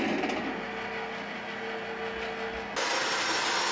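An electric kitchen blender running with a steady motor whir. It drops to a softer whir with a steady hum about half a second in, then jumps abruptly louder again near the end.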